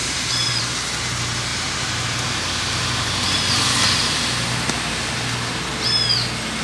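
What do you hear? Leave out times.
Outdoor ambience: a steady hiss over a low pulsing hum.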